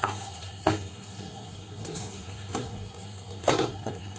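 Wooden spatula stirring chicken in gravy in a steel pot, giving a few short scrapes and knocks against the pot, over a faint low hum.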